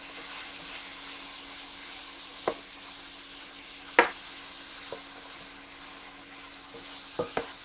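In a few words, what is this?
stir-frying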